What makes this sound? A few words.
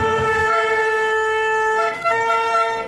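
horn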